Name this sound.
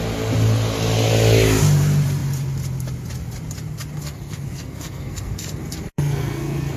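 road traffic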